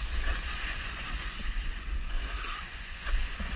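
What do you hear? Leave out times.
Snowboard edges scraping and hissing over groomed snow during a continuous downhill run, with wind buffeting the camera microphone.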